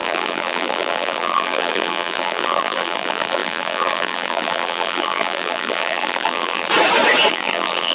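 Forest ambience: a steady rushing hiss like running water, with faint, short bird calls scattered through it.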